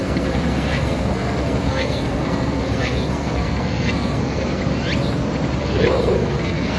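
Short, falling chirps of a bird, repeated about once a second, over steady outdoor background noise.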